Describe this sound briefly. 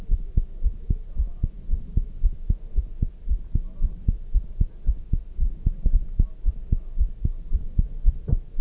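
A person's heart beating fast after exercise: a quick, even run of low thumps over a steady low hum.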